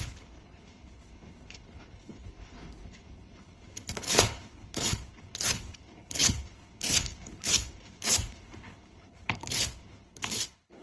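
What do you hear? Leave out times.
Chef's knife chopping a bundle of celery stalks on a cutting board.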